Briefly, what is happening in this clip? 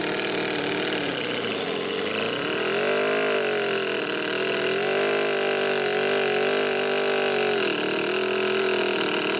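Quarter-scale model Offenhauser inline four-cylinder engine running and being revved over and over.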